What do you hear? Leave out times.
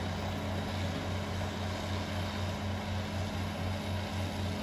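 Old tracked hydraulic excavator's diesel engine running steadily under load as the machine lifts and swings a large log, a deep, even hum.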